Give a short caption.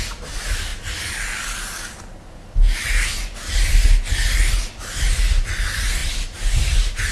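Sticky lint roller rolled back and forth across a tabletop.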